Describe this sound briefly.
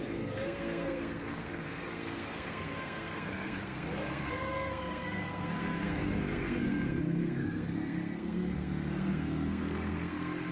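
Handheld electric rotary polisher running with a foam buffing pad on a scooter's plastic body panels, its motor pitch shifting slightly as the pad is pressed on and eased off.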